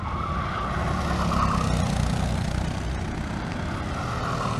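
Racing kart engines running as two karts take a bend on a circuit. The engine note is strongest in the first two seconds and again near the end.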